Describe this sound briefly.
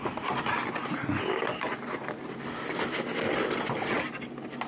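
Packaging being handled: a clear plastic sleeve slid off a cardboard earphone box and the plastic tray inside shifted. It gives irregular scrapes and rustles with a few sharp clicks.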